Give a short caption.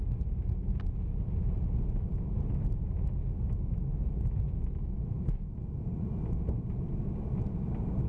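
Airbus A340 cabin noise at a window seat during takeoff and initial climb: a steady, loud low roar of the engines and airflow.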